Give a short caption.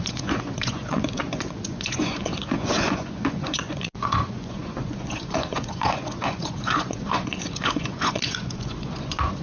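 Close-miked crunching and chewing of a gritty, clay- or sand-like mouthful.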